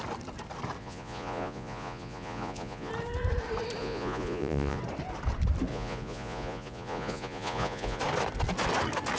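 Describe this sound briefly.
Horse's hoofbeats as it canters round a show-jumping course on a sand arena.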